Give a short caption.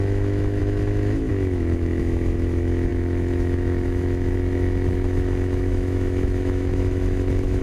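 2015 Triumph Scrambler 900's air-cooled parallel-twin engine running loud and steady under way at highway speed. Its pitch creeps up slowly.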